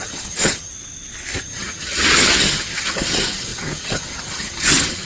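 Leaves and vines rustling and crackling as someone pushes through dense undergrowth. There is a sharp crack about half a second in, a longer burst of rustling in the middle, and a louder sharp crack near the end.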